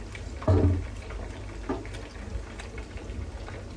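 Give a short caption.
Cooking food giving a soft, steady sizzle in a pan, broken by about half a dozen sharp knocks of a kitchen utensil against the pan.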